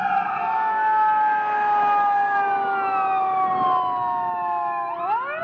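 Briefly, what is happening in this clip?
Fire engine sirens sounding on a response run. Several sirens overlap, each rising quickly and falling slowly in pitch.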